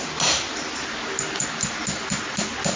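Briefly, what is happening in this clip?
Farrier's driving hammer striking horseshoe nails, nailing a shoe onto a horse's hoof.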